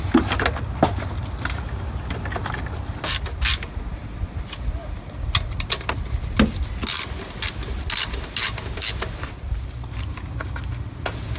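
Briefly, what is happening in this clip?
Hand work on an engine's fuel rail and plugging the plastic injector wiring connectors onto the new injectors.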